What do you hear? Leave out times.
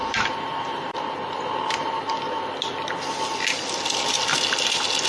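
An egg frying in hot oil in a non-stick frying pan.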